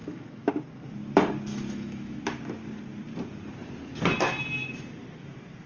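Knocks and clicks from handling an infrared cooker and its coiled power cord, with a louder clatter and a short squeak about four seconds in as the cooker is lifted, over a steady low hum.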